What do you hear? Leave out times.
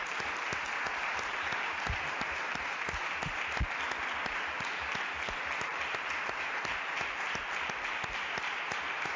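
A room full of people applauding steadily and at length.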